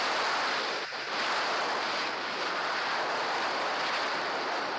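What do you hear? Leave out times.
Airflow rushing past an onboard camera on a model aircraft in fast flight.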